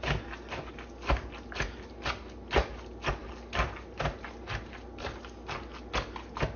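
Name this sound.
food chopper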